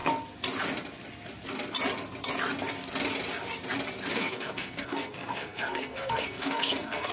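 A utensil stirring and scraping around a hot metal kadai in irregular strokes, with onion, ginger, garlic and chilli pastes frying in oil with salt and turmeric: the masala being fried for the chicken.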